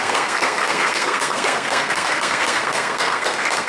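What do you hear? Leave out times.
Audience applauding: steady, dense clapping that keeps up throughout.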